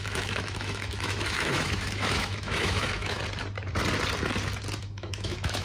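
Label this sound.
plastic bag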